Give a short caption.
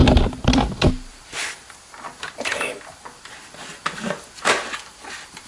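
Plastic clicks, knocks and rattles from a reverse osmosis filter unit's housings and tubing being handled and repositioned.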